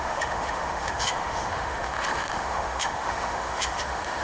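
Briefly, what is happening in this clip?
Geese calling in a steady background chatter.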